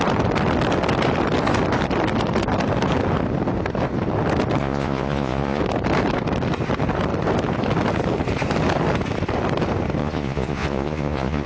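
Wind buffeting the microphone at the open door of a moving train, over the train's steady running noise. In the second half a passenger train on the next track passes close by in the opposite direction.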